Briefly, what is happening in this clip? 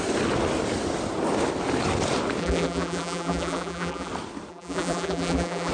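Folded pop-up tent fabric and rainfly rustling and crinkling continuously as the bundle is handled, squeezed and tied up by hand.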